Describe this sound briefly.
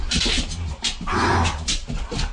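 A young German Shepherd and a grey short-haired dog play-fighting on a wooden floor.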